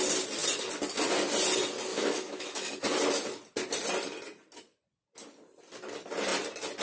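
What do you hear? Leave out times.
Hands rummaging through a pile of loose plastic Lego bricks, the pieces clattering and rattling in about five long bouts with short pauses between, in a search for particular pieces.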